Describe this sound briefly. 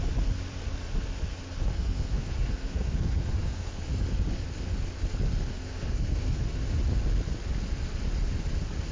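Outboard motor of a small boat running at speed, with water rushing past the hull.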